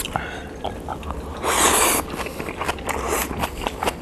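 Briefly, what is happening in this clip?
Close-miked eating: clicks of chopsticks against a small dish.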